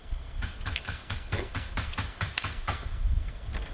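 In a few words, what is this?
kindling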